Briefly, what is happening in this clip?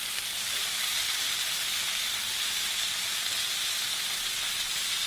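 Chicken thighs and wings sizzling in coconut oil in a cast-iron skillet, with a few light clicks.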